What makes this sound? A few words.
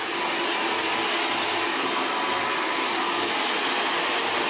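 hair dryer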